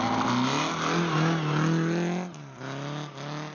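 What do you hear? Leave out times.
Rally cars passing one after another at full throttle, engines revving hard with pitch climbing and dropping at each gear change and lift.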